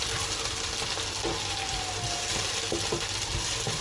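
Onions and freshly added garlic sizzling in hot oil in a frying pan, with a steady hiss, while a spatula stirs them, knocking against the pan a few times.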